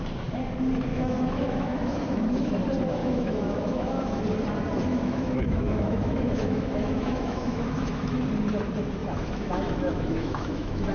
Rouen, France - Rouen cathedral
Indide the Rouen cathedral, with a group of tourists.
July 2016